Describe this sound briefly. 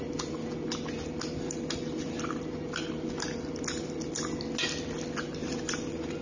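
Close-up chewing and wet mouth smacks, with fingers mixing rice and curry on a steel plate: many short clicks and smacks at irregular intervals.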